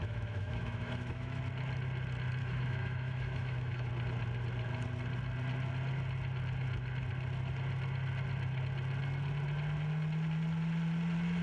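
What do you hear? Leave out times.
Motorcycle engine running at road speed.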